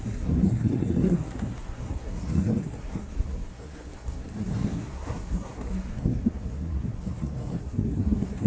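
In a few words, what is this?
sea waves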